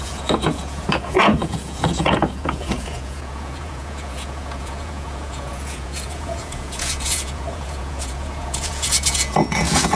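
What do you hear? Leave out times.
Hand saw cutting through a round wooden stick clamped in a bench vise.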